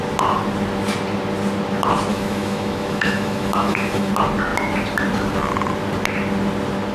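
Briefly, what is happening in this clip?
About nine sharp clicks at irregular intervals, each with a brief pitched ring, over a steady low hum of room or machine tone.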